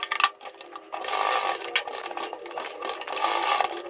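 Black domestic sewing machine stitching fabric in short stop-start runs of about a second each, with a few clicks between runs; faint.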